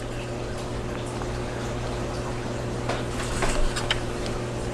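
A few faint small clicks and taps, mostly about three to four seconds in, over a steady low electrical hum.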